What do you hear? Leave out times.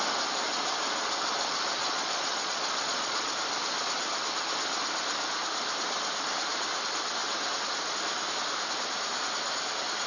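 Wooden model double-acting steam engine kit running on compressed air from an air-compressor hose: a steady hiss of air with the engine's mechanism working.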